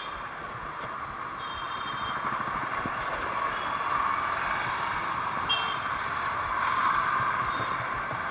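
Steady road and wind noise picked up by a bicycle's handlebar camera while riding through town traffic. Several short high-pitched beeps are dotted through it.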